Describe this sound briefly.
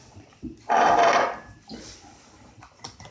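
Phillips screwdriver backing small screws out of a plastic laptop screen bezel: faint, scattered clicks and scrapes of the driver tip in the screw heads.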